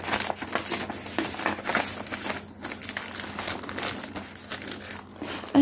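A clear plastic punched pocket crinkling and rustling in irregular bursts as a paper sheet is slid into it and handled.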